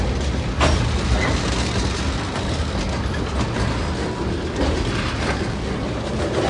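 Freight train's tank cars and covered hoppers rolling past on the near track, their wheels giving a steady low rumble on the rails. A sharp knock sounds about half a second in, with fainter knocks later.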